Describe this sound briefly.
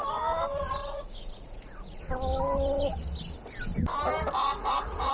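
Hens clucking and calling in several bouts, with two dull knocks.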